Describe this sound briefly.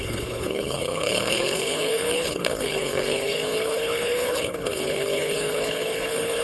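The 4.7-litre V8 of a 2011 Aston Martin V8 Vantage S is first revved several times while stationary in neutral, the note rising and falling with each blip.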